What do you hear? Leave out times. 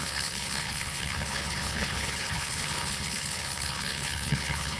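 Brantly B-2B helicopter's four-cylinder Lycoming piston engine idling steadily on the ground during the warm-up before takeoff.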